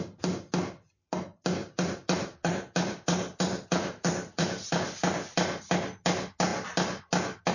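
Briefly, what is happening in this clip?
Hammer driving a cable staple into a wooden stud to hold electrical cable.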